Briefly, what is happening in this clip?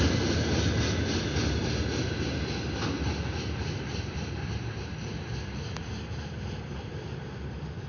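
Freight train of open gondola wagons rolling past, its wheels rumbling and clattering over the rail joints.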